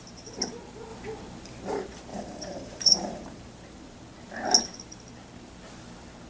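Miniature Australian Shepherd puppy making short play growls and grunts in a few scattered bursts, with sharp clicks at the two loudest moments.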